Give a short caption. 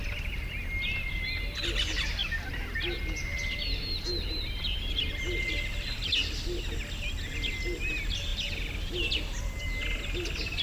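Several small birds chirping and singing together in a continuous chorus.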